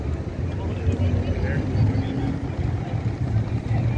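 Busy city street ambience: a steady low rumble of traffic with scattered voices of passers-by.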